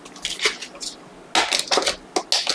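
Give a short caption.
Trading cards and a foil card-pack wrapper being handled: a run of short, irregular crinkles and clicks.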